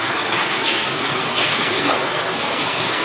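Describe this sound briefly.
Outdoor forest ambience.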